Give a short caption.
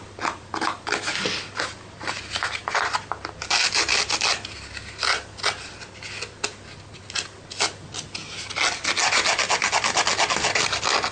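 Handheld edge-distressing tool with small sharp blades scraped again and again along the edge of a cardstock card, rasping the paper into a frayed edge. It comes as runs of quick scraping strokes with short pauses between them.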